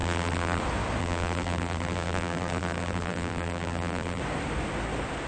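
Wind buffeting the microphone: a steady, deep rushing noise.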